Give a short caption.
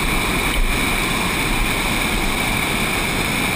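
Steady rush of water spilling over small rock cascades into a mountain stream pool.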